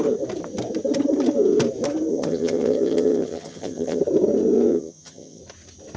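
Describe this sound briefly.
Domestic pigeon cock cooing steadily to call his hen to the nest.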